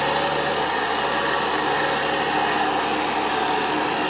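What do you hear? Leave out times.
Timberpro TF840B tracked forestry machine's diesel engine running steadily as its loader crane swings out over the logs, with a low hum coming and going.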